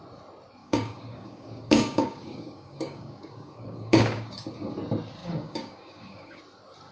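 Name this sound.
wine bottle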